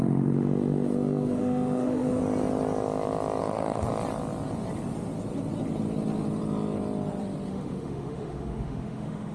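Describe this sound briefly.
Traffic of cars and motorbikes going round a hairpin bend, their engines rising and falling in pitch as they slow and accelerate past.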